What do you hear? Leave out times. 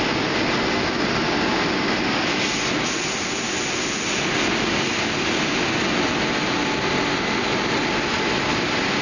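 WashTec SoftCare 2 Pro car-wash dryer blowing: a loud, steady rush of air from its blowers as the roof-dryer nozzle travels along the car.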